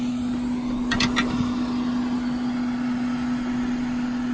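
A steady low hum with a faint even hiss, and three quick clicks about a second in.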